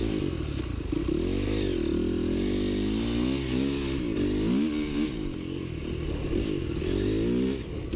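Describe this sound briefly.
Dirt bike engine revving up and falling back again and again as it is ridden.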